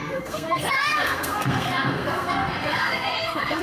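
A group of children talking and shouting over one another, with a loud high-pitched shout at the start and another about a second in.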